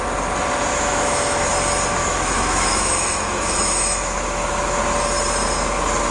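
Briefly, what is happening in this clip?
Machinery running in a machine shop: a steady, high-pitched metallic whine made of several tones held at once, over a low hum.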